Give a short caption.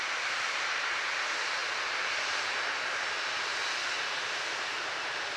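Boeing 737-800 airliner's CFM56 jet engines running at taxi power with a steady whine.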